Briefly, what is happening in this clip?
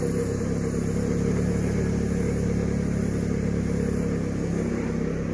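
Small motorbike engine running as it rides along a lane, its pitch dropping and climbing again several times as it slows and picks up speed.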